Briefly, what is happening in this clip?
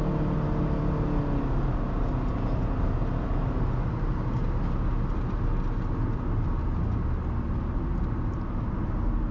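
Road and engine noise inside the cabin of a 2016 Honda Civic driving at speed: a steady low rumble of tyres and engine.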